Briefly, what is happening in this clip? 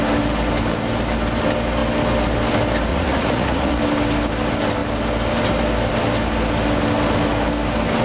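Steady machine hum at a constant pitch over a low rumble, unchanging throughout.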